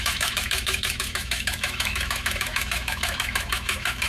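Wire whisk beating a liquid batter mix of egg, milk, water and oil in a stainless steel bowl: a fast, even clatter of about seven strokes a second against the metal.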